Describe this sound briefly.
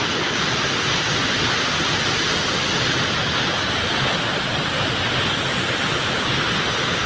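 Steady white noise played as a sleep sound.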